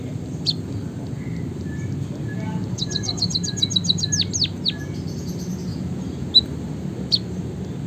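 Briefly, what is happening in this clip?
White-headed munia singing canary-like rolling trills.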